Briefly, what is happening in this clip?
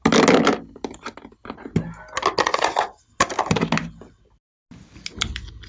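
Close-up handling sounds: faint snipping and crinkling as scissors cut open a squishy toy.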